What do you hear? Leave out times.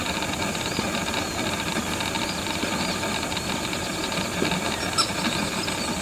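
Outdoor wetland ambience: a steady hiss with many faint, high chirping bird calls.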